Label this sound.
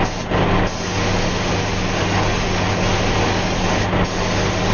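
spray gun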